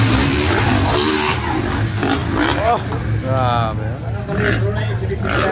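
Motocross dirt bike engines revving on the track, with one rev rising sharply about halfway through and a wavering engine note just after it.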